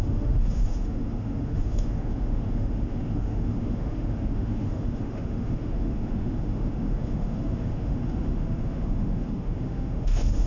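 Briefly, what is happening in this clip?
Car driving on a paved road, heard from inside the cabin: a steady low rumble of engine and tyre noise, with a few short sharp knocks scattered through it.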